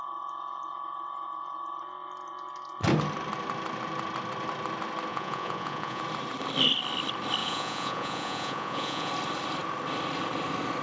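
Metal lathe running with a steady whine and flood coolant pouring. About three seconds in, a parting tool bites into the spinning steel part, and a dense, hissing cutting sound takes over, with a couple of sharper peaks around the middle.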